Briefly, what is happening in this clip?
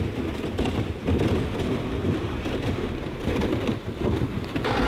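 Boots crunching on frozen, crusted snow as a person walks, without snowshoes.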